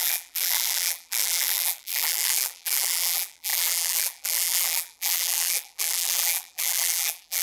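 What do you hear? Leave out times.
Hand sanding of the primed metal part with a sanding sponge: fast, continuous scratchy strokes.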